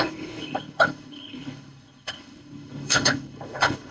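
A wrench working the oil-pan drain bolt back in: a handful of sharp clicks at irregular spacing, some in quick pairs.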